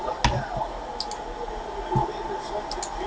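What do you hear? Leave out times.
A few faint, scattered clicks of a computer mouse over a faint steady hum.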